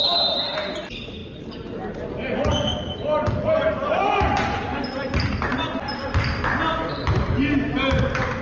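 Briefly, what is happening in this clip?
A basketball bouncing on a hardwood gym floor as it is dribbled, amid shouting and chatter from players and spectators, all echoing in a large gymnasium.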